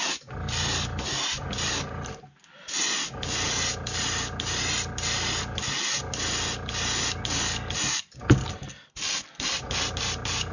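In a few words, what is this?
airbrush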